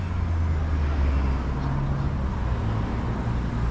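Low, steady engine rumble of a motor vehicle running close by.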